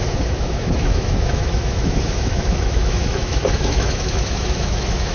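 Volkswagen Beetle's rear-mounted air-cooled flat-four engine running, heard from inside the cabin as a steady low drone.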